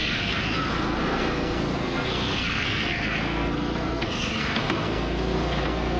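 Go-kart running at speed, its engine note steady with small shifts in pitch, while a higher hiss swells three times as the kart is steered through the corners.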